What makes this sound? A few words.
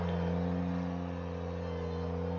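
tractor engine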